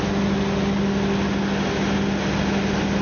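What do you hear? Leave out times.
Large Perkins diesel generator set running steadily under load test, a loud constant hum.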